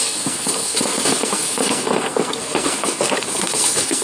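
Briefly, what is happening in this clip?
Many fireworks crackling and banging at irregular moments without pause, heard from inside a moving car over its engine and road noise.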